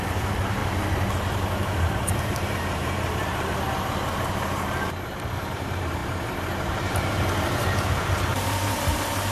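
A steady low rumble and hum from a running motor vehicle.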